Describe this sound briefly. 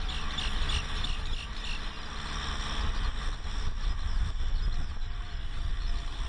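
Kubota M6040SU tractor's four-cylinder diesel engine running steadily under load, pulling a disc plough through dry soil.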